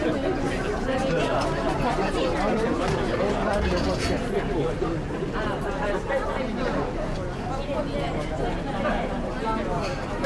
sensouji temple, asakusa, tokyo - wooden sticks oracle